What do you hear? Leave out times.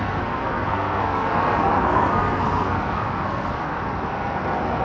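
Road traffic on a multi-lane road.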